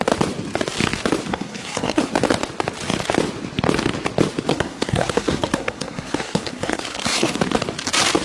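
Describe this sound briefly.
Klasek C2003BP/C 'Best Price' 200-shot, 30 mm firework cake firing in rapid succession.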